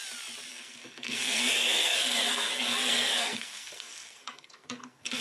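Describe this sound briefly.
Cordless drill/driver driving wood screws into a particle-board drawer bottom, its motor whirring in three runs with short pauses between them and its pitch rising and falling.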